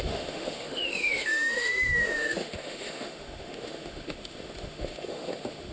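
Footsteps crunching through dry mountain scrub, with one whistled note about a second in that glides down, then swells and falls again before stopping after about a second and a half.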